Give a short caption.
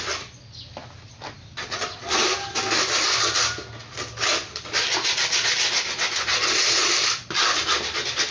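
Guinea pigs munching and tugging at long grass.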